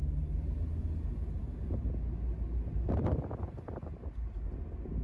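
Cabin noise inside a moving BMW E46 318i sedan: a steady low drone of engine and tyres on the road, with a short louder burst about three seconds in.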